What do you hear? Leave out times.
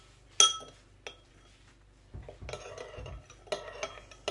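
A metal spoon stirring yogurt and sugar in a small glass bowl, clinking irregularly against the glass with short ringing chinks.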